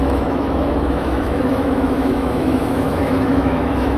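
Steady low outdoor rumble with an even hiss above it, with no distinct events in it.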